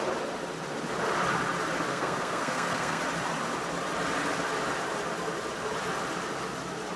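Wooden carousel table loaded with small workshop machines being turned by hand, giving a steady rolling noise with a faint low hum under it.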